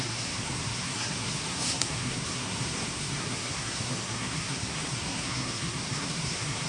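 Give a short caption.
Steady low hum of running production-line machinery, the motors and drives of a roller-conveyor assembly line in a large factory hall.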